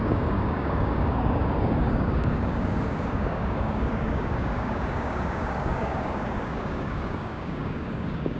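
Steady city street traffic noise, cars running through a busy intersection, with an even background hum.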